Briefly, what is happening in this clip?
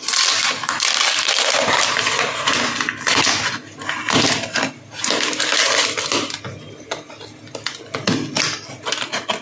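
Cardboard shipping box being unpacked by hand: packing tape and paper labels being torn and crinkled, with irregular rustling and crackling of cardboard and paper.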